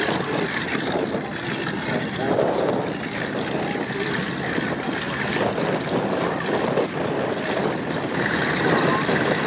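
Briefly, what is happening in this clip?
Radial engines of Harvard-type warbird trainers running at idle with propellers turning, a steady rough engine noise as they sit and taxi.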